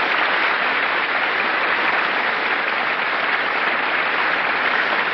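A crowd applauding steadily: many hands clapping at once in a dense, even patter.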